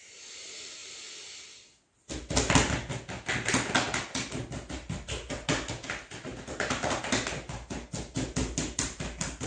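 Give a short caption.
A breath drawn in.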